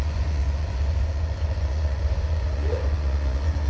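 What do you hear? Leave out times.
Freight train of tank cars and covered hoppers rolling past close by, its wheels and cars making a steady, loud low rumble on the rails.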